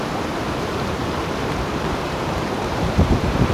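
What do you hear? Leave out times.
Steady rushing of the flood-swollen Guadiana river flowing fast past the bridge.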